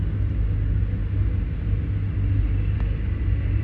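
Steady low hum under a faint even hiss of background noise, with a few faint ticks.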